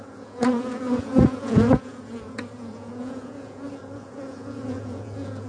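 Honeybees buzzing around an open hive, a steady hum that wavers as they fly past. Two sharp wooden knocks about one and one and a half seconds in as the wooden top cover is set down on the hive body.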